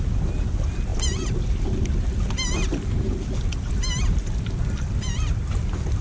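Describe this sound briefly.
Steady low rumble of wind on the microphone and water around the boat.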